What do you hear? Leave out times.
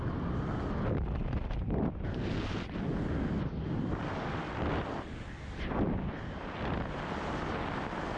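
Freefall wind rushing over a skydiver's camera microphone: a loud, buffeting rush that swells and dips irregularly.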